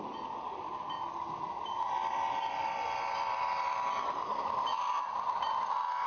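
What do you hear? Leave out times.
HO-scale model train running along a layout's track under digital (DCC) control, mixed with people's voices in the room.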